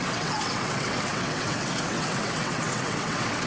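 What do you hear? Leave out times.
Outdoor ambience: a steady hiss with light rustling and crackling in grass and dry leaves.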